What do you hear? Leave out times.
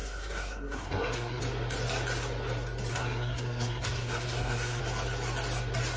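Wooden spoon stirring sugar and water in an aluminium saucepan, a soft gritty scraping and ticking against the bottom of the pan.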